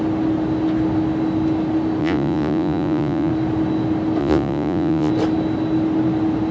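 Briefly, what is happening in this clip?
Steady cabin noise inside a Boeing 747-400 moving along the apron: a constant hum with a strong unchanging drone, and a few faint clicks at scattered moments.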